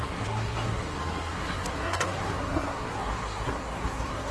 Berlin: Vermessungspunkt Friedelstraße / Maybachufer - Klangvermessung Kreuzkölln ::: 10.08.2011 ::: 10:47
Berlin, Germany, 10 August, 10:47